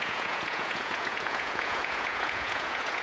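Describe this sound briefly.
A crowd applauding: many people clapping at once, steady and sustained.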